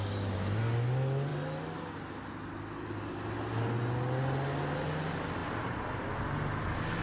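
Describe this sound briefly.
BMW E36 engines accelerating hard, several cars in turn. Each pull rises in pitch and drops back at the gear change.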